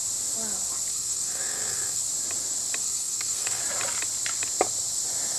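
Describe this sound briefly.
Insects chirring in a steady high-pitched chorus.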